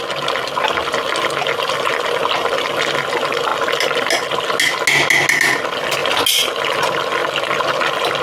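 Mutton, onions and spices sizzling steadily in hot oil in a pressure cooker. A few sharp metallic clicks and scrapes of a cooking utensil against the pot, clustered a little past the middle.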